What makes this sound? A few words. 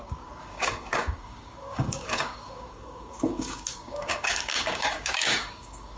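plastic tray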